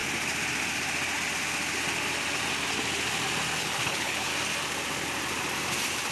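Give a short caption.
55 hp New Holland four-wheel-drive tractor's diesel engine running under load while its rear-mounted banana cutter shreds banana stalks and leaves; a loud, steady mechanical din.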